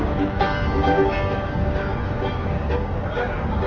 Uintah Street, Colorado Springs, CO, USA - Bluegrass and Traffic
Recorded from 315 Uintah. People were playing bluegrass across the street.
29 April 2018, ~20:00